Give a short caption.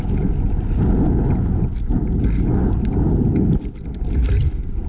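Mountain bike rolling fast down a dirt trail: steady rumble of wind buffeting the camera microphone and tyres on dirt, with scattered sharp clicks and knocks from the bike over bumps.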